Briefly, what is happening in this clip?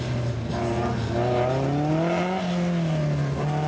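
Open-cockpit sports racing car's engine revving hard and lifting over and over as it is driven through tight slalom cones.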